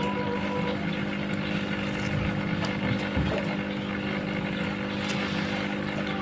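A steady low mechanical hum, with a few faint small clicks scattered through it.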